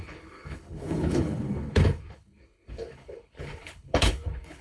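Lift-up overhead cupboard doors in a camper van being shut, two sharp bangs about two seconds in and again about four seconds in, with lighter knocks and handling rustle around them.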